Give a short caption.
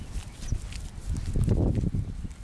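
Footsteps on a paved path.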